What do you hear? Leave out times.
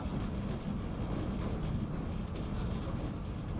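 Tram running along the track: a steady low rumble of wheels on rails.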